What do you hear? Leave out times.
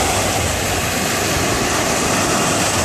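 Small sea waves breaking and washing up a sandy beach in a steady wash of surf, swelling and easing, with wind rumbling on the microphone.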